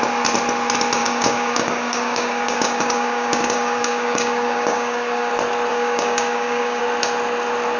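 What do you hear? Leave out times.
Electric hot-air popcorn popper: its fan motor and heater run with a steady hum while corn kernels pop inside.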